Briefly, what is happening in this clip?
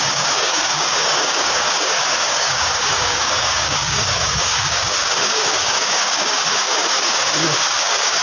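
Waterfall pouring: a steady, loud rush of falling water that does not let up.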